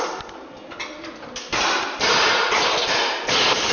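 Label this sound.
machine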